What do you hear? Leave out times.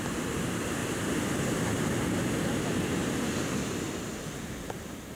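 Sea surf washing onto the shore.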